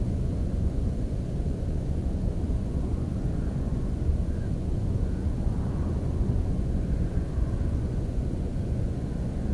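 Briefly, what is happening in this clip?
Savi's warbler reeling.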